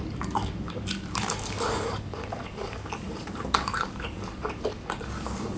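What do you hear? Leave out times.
A person eating seafood in a spicy, saucy Padang sauce: irregular biting, crunching and wet chewing of crab and jumbo shrimp, with sharp cracks of shell, in a few louder clusters.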